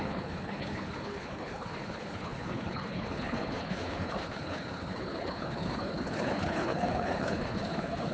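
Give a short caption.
Long articulated Berlin tram (Bombardier Flexity) rolling slowly through a curve, a steady rumble of steel wheels on rail.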